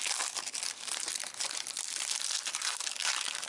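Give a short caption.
Foil trading-card pack wrappers crinkling and tearing as a card box is opened and a pack is ripped open by hand, in spells of crackling with short pauses between them.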